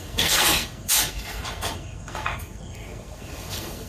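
A metal grease filter being slid into the channel of a stainless steel exhaust hood: a short scrape, then a sharp metal clack about a second in, followed by a few softer knocks.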